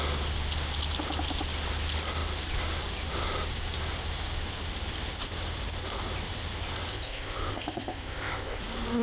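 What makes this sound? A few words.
drone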